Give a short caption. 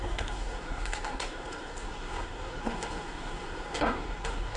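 Scattered clicks and knocks of a laser printer's plastic casing and sheet-metal parts being handled and prised apart by hand during disassembly.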